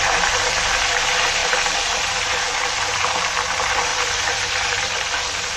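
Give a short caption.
Banana slices deep-frying in hot oil.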